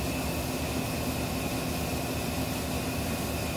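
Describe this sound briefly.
Steady hum of machine-shop motors.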